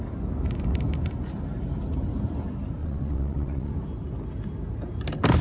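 Steady low rumble of a car heard from inside the cabin. About five and a half seconds in, it gives way to a sudden louder rush of wind on the microphone outdoors.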